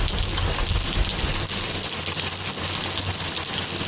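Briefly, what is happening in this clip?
Water from a garden hose sprayed from above, spattering steadily onto a rabbit-fur felt hat and a wet wooden deck, sounding like heavy rain.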